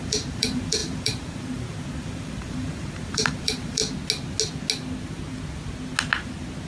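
RC jet turbine fuel solenoid valve clicking open and shut during its test cycle. Two runs of six sharp clicks come at about three a second with a pause between them, and two quick clicks follow near the end.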